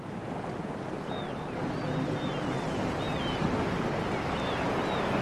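Sea waves and wind fading in and growing steadily louder, with short high gliding cries repeating over them.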